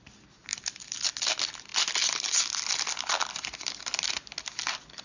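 Foil Magic: The Gathering booster pack wrapper being torn open by hand. A dense run of crinkling and tearing starts about half a second in, is loudest in the middle, and fades out near the end.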